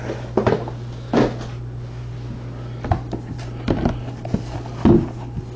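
Sealed cardboard trading-card hobby boxes being handled, stacked and set down on a table: scattered light knocks and scuffs, the loudest about five seconds in.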